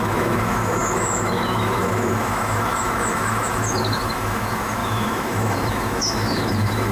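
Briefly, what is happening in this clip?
Small birds chirping and calling on and off throughout, in many short high chirps, over a steady low hum.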